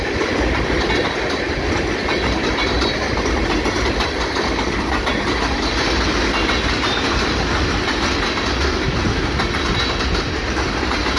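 Tank cars of a CPKC freight train rolling past, a steady rumble of steel wheels on rail with a run of clicks as the wheels cross the rail joints.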